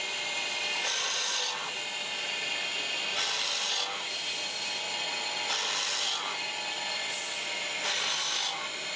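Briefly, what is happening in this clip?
Automatic brake lining drilling machine drilling holes in curved brake linings.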